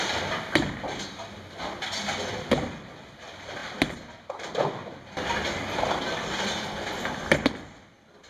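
Bowling alley noise: bowling balls rolling down the lanes and crashing into pins, with several sharp knocks of balls landing and striking. One sharp knock comes about three and a half seconds in as a ball is released onto the lane.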